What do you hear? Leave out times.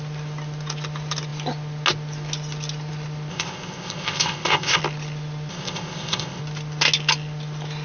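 Scattered light clicks and taps of small metal parts being handled, a transistor with its mica insulator and screws being fitted to an amplifier's heatsink.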